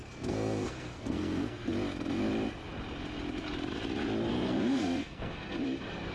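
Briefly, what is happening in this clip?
Off-road dirt bike engine revving in short throttle bursts, rising and falling in pitch.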